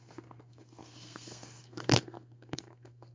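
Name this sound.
book pages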